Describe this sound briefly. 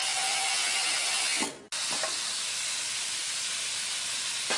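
Kingtex CTU9311 direct-drive, high-speed, top-feed cylinder-bed coverstitch machine stitching a hem, running with a dense, steady whirring hiss.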